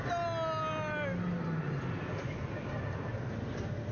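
A high child's voice gives one drawn-out cry that falls in pitch, starting just after the opening. Under it runs a steady low rumble.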